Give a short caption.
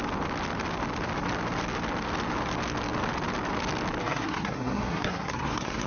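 Wind rushing over the microphone of a moving Yamaha TMAX 530 maxi-scooter, with its parallel-twin engine and newly fitted aftermarket exhaust barely heard underneath, the engine's pitch rising and falling with speed.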